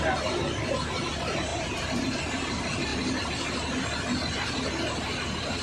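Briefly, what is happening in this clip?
Bus engine idling low and steady, heard from inside the cabin, with people talking indistinctly in the background.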